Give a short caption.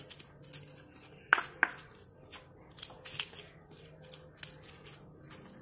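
Stone pestle crushing shallots, garlic and chillies on a stone cobek mortar: irregular crunches and knocks of stone on stone.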